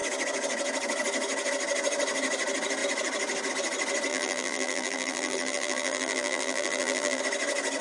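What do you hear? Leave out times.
Diamond whetstone on a guided-rod knife sharpener scraping rapidly back and forth along a steel steak knife's edge, a continuous, steady rasping with a few held tones underneath.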